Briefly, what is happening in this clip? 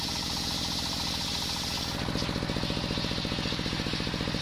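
Table-mounted circular saw, belt-driven by a stationary engine, ripping coconut wood into beams.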